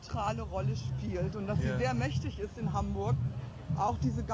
Demonstration gegen den Neubau einer Autobahn in Wilhelmsburg 31.10.2009
Warum der Neubau Wilhelmsburg zerschneidet. Die Autobahn als soziale Frage.